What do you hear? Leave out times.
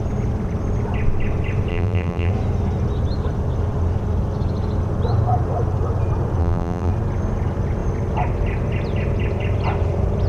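Outdoor night ambience: a steady low rumble.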